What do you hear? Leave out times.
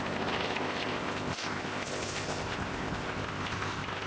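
Combat noise around a tank on the move: a dense, steady din of engine and gunfire.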